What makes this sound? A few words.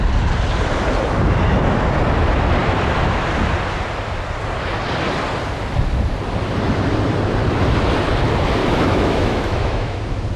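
ocean surf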